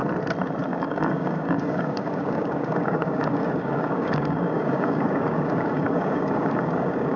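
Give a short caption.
Street vehicle and rolling-wheel noise.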